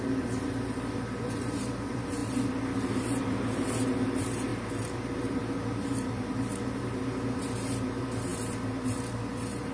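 Straight razor scraping through two days' stubble on a lathered neck: a series of short, irregular rasping strokes. A steady electrical hum runs underneath.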